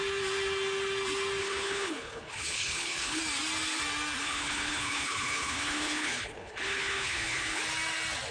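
Electric motors of a Huina radio-controlled toy excavator whining as it swings and works its boom and bucket. The whine comes in stretches of a few seconds, changing pitch with each movement, with short breaks between.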